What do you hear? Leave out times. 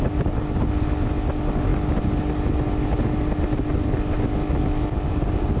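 A Honda 30 hp four-stroke tiller outboard runs steadily with the boat underway.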